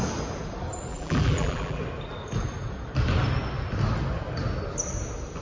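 Basketball bouncing on a hardwood gym floor, with two heavy thuds about a second and a half and two and a half seconds in, and short high sneaker squeaks on the court in between.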